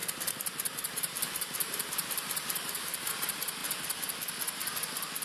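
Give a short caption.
Homemade soda-can Stirling engine running.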